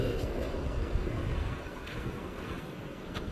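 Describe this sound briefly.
Portable gas canister stove burning with a steady roar under a steel bowl of water.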